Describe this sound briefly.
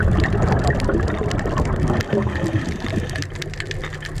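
Scuba diver's regulator breathing heard underwater.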